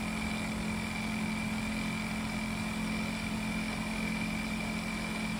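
Sewing head of an S-CT23-L01 automatic curtain hemming machine running steadily at speed while stitching a curtain hem, with an even low hum and a steady high whine.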